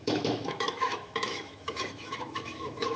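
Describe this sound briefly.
Metal ladle stirring thin egg and potato curry in an aluminium pressure cooker, clinking and scraping against the pot's side in a string of irregular knocks.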